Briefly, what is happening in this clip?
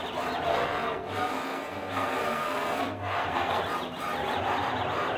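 CNC router running, its motors and spindle making an uneven mechanical whir with a low hum that comes and goes.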